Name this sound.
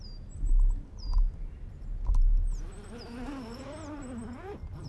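bird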